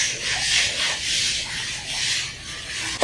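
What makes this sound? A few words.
chalkboard eraser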